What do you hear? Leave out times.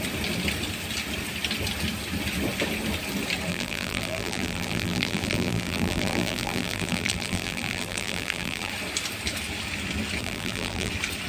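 Heavy summer rain pouring steadily, with many close drops tapping and a low rumble underneath.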